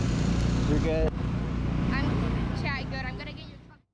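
Outdoor crowd sound: scattered voices and high calls over a steady low rumble, fading out over the last second.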